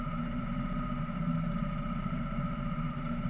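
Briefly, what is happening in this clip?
Small boat's motor running steadily under way: a low drone with a steady whine on top that does not change in speed or level.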